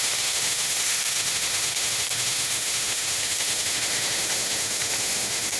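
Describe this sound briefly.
Marinated chicken pieces sizzling on foil trays on a barbecue grill: a steady crackling hiss.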